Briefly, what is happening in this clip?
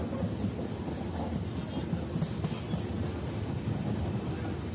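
Passenger coach of the 12057 Janshatabdi Express running steadily, its wheels rumbling on the rails.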